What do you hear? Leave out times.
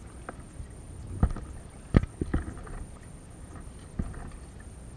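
Paddle strokes from an Itiwit x500 inflatable kayak.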